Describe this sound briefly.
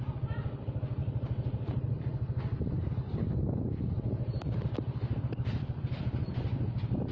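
Small motorcycle engine running steadily while riding along.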